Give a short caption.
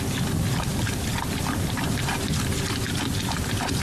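A mare being milked by hand: many short, irregular squirting and clicking sounds over a low, steady rumble.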